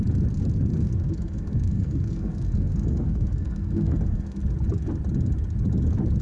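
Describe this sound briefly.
Steady wind rumble on the microphone, with a few faint clicks.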